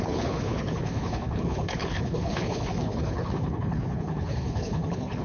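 Steady low outdoor rumble, with a few faint clicks of hands handling fishing gear.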